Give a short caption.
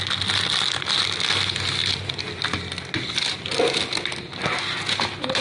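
Crinkling and rustling of microwave popcorn packaging handled by hand: the cardboard box and the plastic-wrapped popcorn bag, in many small crackles, over a low steady hum.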